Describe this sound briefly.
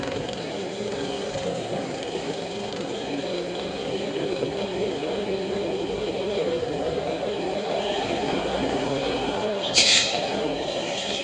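Go-kart motor heard from the driver's seat, its pitch rising and falling in long swells as the kart speeds up and slows for the corners.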